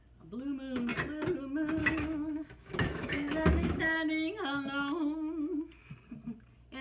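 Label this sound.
humming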